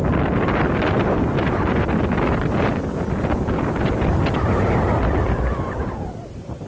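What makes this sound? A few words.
wind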